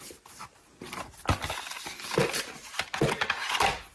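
Packing paper crinkling and cardboard rustling as a hand digs into a cardboard shipping case, with four sharp clicks or knocks among the rustling.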